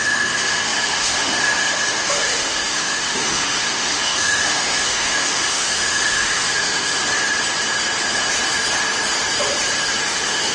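Milk bottling line machinery running: conveyors and a rotary filler-capper moving plastic milk bottles, a loud steady mechanical din with a high steady whine over it.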